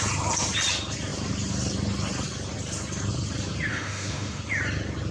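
Newborn long-tailed macaque giving a few short, high, falling squeaks, with a couple of sharp clicks about half a second in.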